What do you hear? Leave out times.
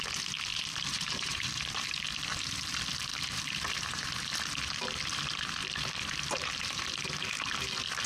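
Breaded sunfish fillets sizzling steadily in hot oil in a skillet, with scattered light clicks and scrapes of a fork against the pan as the fillets are turned over.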